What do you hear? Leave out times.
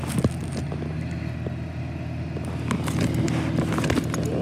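A vehicle engine running steadily, its pitch shifting slightly now and then.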